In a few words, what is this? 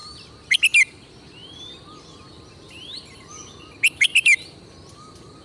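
bulbul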